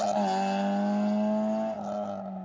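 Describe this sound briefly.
Rally cars racing on a tarmac stage: the engines are held high in the revs, their pitch dropping and climbing again as the cars brake and accelerate through the corners.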